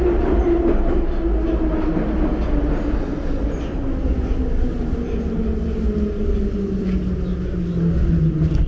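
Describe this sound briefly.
Metro train heard from inside a moving car: a steady rumble of wheels on rail.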